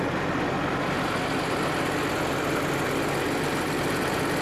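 New Holland T7.210 tractor's six-cylinder diesel engine running steadily, heard close by.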